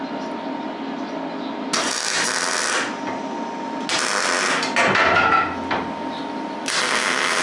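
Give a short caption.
MIG (wire-feed) welder arc crackling in four short bursts as steel washers are tack-welded onto a steel rod, with a steady hum underneath.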